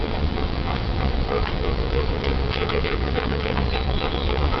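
An animal moving right up against the ground-level camera: a run of small, sharp clicks and ticks begins about one and a half seconds in and grows thickest toward the middle, as the animal brushes past it.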